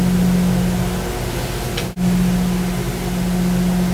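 Steady low electrical hum with a faint hiss, a background room tone that cuts out for an instant about two seconds in.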